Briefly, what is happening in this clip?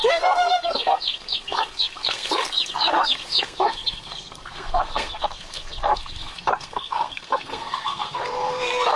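A flock of free-range chickens clucking and calling as they are fed, with many short clicks throughout.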